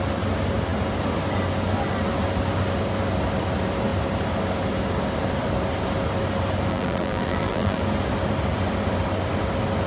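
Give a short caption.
Cessna Caravan's single Pratt & Whitney PT6A turboprop engine and propeller running steadily on final approach, heard from inside the cockpit as a loud, even drone with a steady hum.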